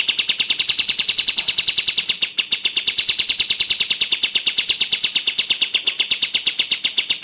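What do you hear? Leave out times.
Songbird call.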